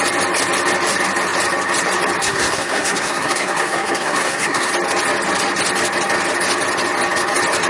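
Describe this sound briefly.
Motor-driven clay-processing machine running steadily, a constant whine over an even mechanical hiss.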